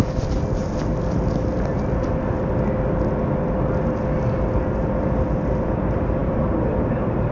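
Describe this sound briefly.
Interior of a Las Vegas Monorail car.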